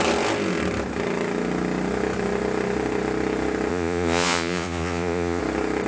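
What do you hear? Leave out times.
Suzuki DR-Z400's single-cylinder four-stroke engine through aftermarket slip-on mufflers.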